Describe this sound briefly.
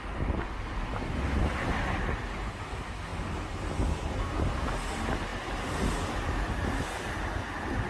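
Steady low rumble of a car driving along a city street, heard from inside the cabin, with road and traffic noise.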